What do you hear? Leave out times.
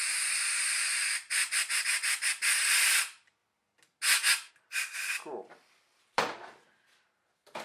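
Compressed-air blow gun hissing as it blows out a freshly drilled and tapped passage in a TH400 transmission pump.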